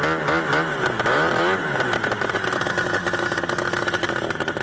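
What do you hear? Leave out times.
A 700cc two-stroke racing boat engine running hard.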